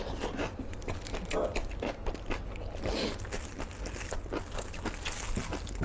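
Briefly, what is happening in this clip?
Close-miked chewing and biting of crunchy fresh napa cabbage kimchi and rice, with repeated sharp crunches and mouth clicks.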